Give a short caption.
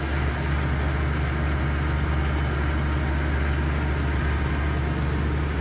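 Allis-Chalmers 190 XT Series 3 tractor's turbocharged six-cylinder diesel running steadily as the tractor drives along a gravel road, heard from inside the cab.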